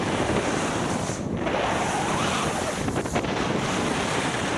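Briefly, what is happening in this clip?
Wind buffeting a helmet-mounted camera's microphone while skiing downhill, mixed with the hiss of skis on snow.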